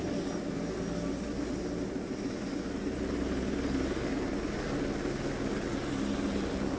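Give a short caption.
Small quadcopter drone's propellers buzzing steadily. Their pitch shifts several times and the sound grows louder.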